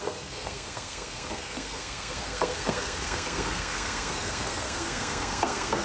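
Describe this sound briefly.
Narrow-gauge steam locomotive approaching and passing close.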